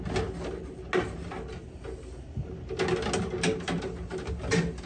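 Boat wiring and zip ties being handled and pulled about, rustling with small clicks, and one sharp snap about a second in.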